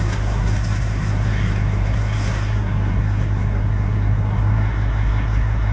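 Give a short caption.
Bobcat E35 mini excavator's diesel engine running at a steady speed while its Baumalight CXC530 hydraulic mower head chews through brush and wood, with irregular crackling and splintering bursts over the constant drone.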